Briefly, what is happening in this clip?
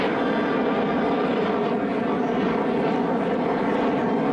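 Kawasaki T-4 jet trainer's twin turbofan engines growing louder as it flies close past.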